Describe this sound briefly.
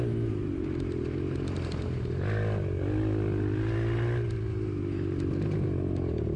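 Small off-road motorbike engine being ridden hard, its pitch climbing and dropping again and again as the throttle is opened and closed.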